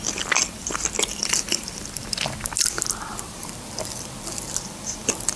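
Close-miked chewing and biting of a sushi roll: irregular clicks and soft crunches from the mouth.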